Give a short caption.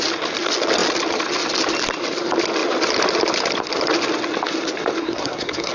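Mountain bike rolling downhill on a gravelly dry stream bed: a steady crunch of tyres on grit with frequent sharp knocks and rattles as the bike runs over bumps.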